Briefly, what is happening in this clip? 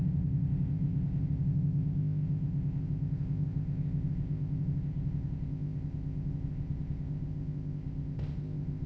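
A ferry's engines running with a steady low drone, heard from inside the passenger cabin as the vessel pulls away from the pier.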